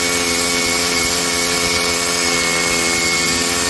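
DCK KRH20V-26 brushless cordless SDS rotary hammer drilling steadily into a stone wall with a long SDS bit, a continuous hammering drive with a high whine above it.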